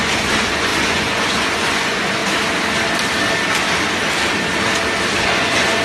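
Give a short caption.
Fully automatic horizontal hydraulic baling press running: a steady, loud mechanical noise with a constant low hum.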